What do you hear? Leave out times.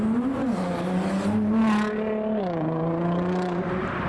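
Modified cars pulling out one after another, a Subaru WRX STI first, their engines revving up and dropping back in pitch through gear changes.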